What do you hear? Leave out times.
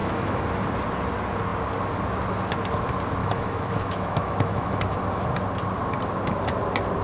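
Small scattered clicks and scrapes of screws being driven by hand to fasten a floodlight fixture to its mounting plate, over a steady low hum with a few held tones.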